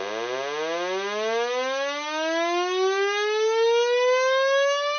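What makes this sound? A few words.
hand clap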